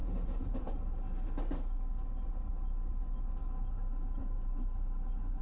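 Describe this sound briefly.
Electric commuter train running at speed, heard from inside the driver's cab: a steady low rumble of wheels on rail with a faint steady motor tone.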